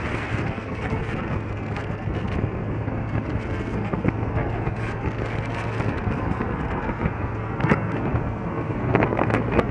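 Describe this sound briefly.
Motorcycle riding at steady speed: a steady engine note under heavy wind and road noise.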